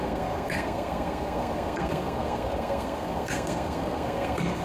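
Five sharp small clicks, two of them close together, as the iPhone 6S screen's flex-cable connectors are pressed back onto the logic board, over a steady low hiss.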